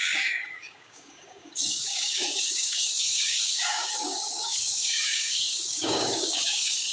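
Cordless drill driving a screw into the metal table frame, a short burst about five and a half seconds in, over a steady hiss of workshop noise.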